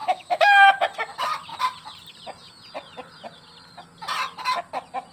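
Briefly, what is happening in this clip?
A flock of free-range chickens clucking busily as they feed.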